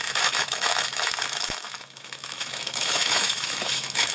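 Plastic packaging of a diamond-painting kit crinkling as it is handled, with a sharp click just before a brief lull about two seconds in, then crinkling again.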